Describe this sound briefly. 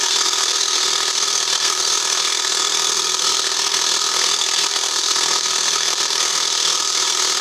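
Benchtop milling machine running steadily with a dovetail cutter taking a cut along a cast iron cross slide as the table is fed slowly: a constant motor whine made of several steady tones, over a high hiss.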